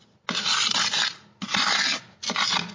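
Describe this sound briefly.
Soft freezer frost being scraped in short, repeated strokes.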